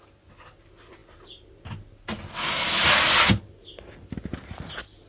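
Water poured from a watering can onto compost in seedling pots: a steady hiss lasting just over a second, ending with a thump about three and a half seconds in, followed by a few light taps.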